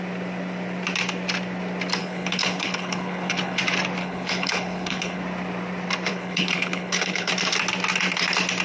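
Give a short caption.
Continuous typing on a compact backlit mechanical keyboard.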